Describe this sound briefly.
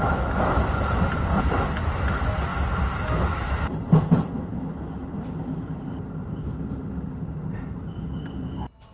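Interior of an electric local train running on the Tokaido Line: a steady rumble of wheels on rail, with a few louder knocks.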